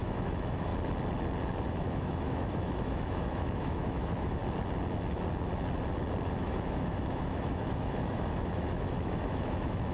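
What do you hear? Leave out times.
A light propeller airplane's engine and propeller running steadily in flight, heard mixed with wind rushing over a wing-mounted camera.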